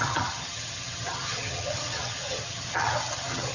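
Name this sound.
kitchen clicks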